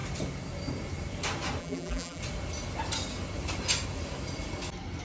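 Busy restaurant din: a steady low rumble with a few scattered clinks of dishes and cutlery.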